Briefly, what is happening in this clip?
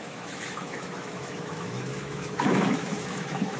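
Aquarium water trickling steadily, with a faint steady hum beneath it. A few short knocks break in.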